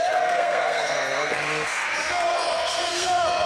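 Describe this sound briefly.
A basketball being dribbled on an indoor court, its bounces ringing in a large hall. Sneakers squeak on the floor and players call out during live play.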